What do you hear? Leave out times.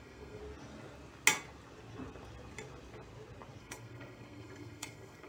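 Metal spatula clicking against the side of a metal kadai while stirring a curry.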